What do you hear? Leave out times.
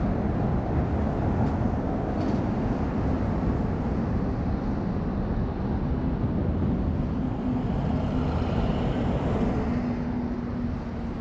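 City street traffic noise: a steady rumble of vehicles passing on an avenue.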